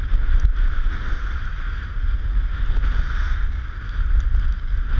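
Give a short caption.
Wind buffeting the microphone of a helmet camera as a low rumble, over the steady hiss of snowblades sliding and scraping on packed snow.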